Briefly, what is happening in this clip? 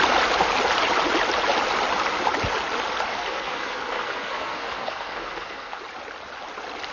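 Running water, a steady rushing flow with no pitch or beat. It fades in, swells, sinks and rises a little again.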